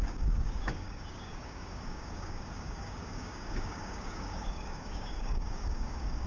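Wind buffeting the microphone: a low rumble that swells and fades unevenly, with one sharp click a little over half a second in.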